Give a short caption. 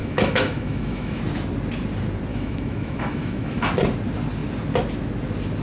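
Wooden chess pieces set down on a wooden board and chess clock buttons tapped during fast blitz play: about ten sharp, irregularly spaced knocks.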